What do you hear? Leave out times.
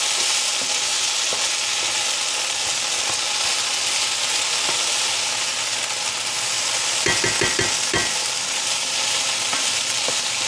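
Cubed potatoes sizzling in bacon fat in a cast iron skillet, stirred and tossed with a wooden spatula.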